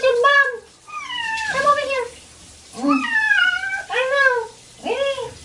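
Domestic cat meowing repeatedly while being washed under a handheld shower, about five or six drawn-out meows with short pauses between them.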